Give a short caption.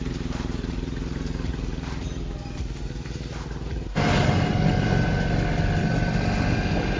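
Propane-fuelled Caterpillar forklift engine running steadily.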